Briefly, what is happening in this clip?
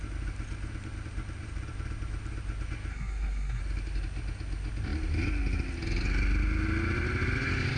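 Snowmobile engine under way.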